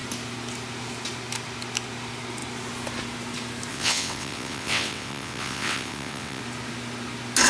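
Steady low electrical hum with a few light clicks and rustles as a table saw's power cord and motor wiring connectors are handled. Shortly before the end, a loud burst of noise cuts in.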